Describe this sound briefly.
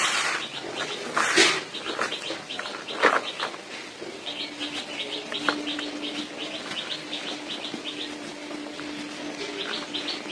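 Dry cement lumps and powder being crumbled and rubbed between hands in a plastic tub.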